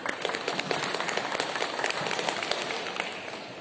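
Audience applauding: a round of many irregular hand claps that dies away a little after three seconds in.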